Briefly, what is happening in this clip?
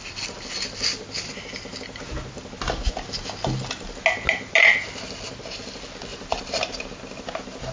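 Hard plastic car-vacuum attachments being handled, with light rattles and clicks.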